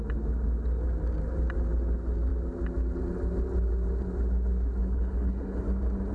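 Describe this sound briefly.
Zaxboard Avatar electric scooter riding fast through heavy rain and standing water: a steady deep rumble of wind on the microphone and the rush of water spray, with a motor whine that rises slowly in pitch.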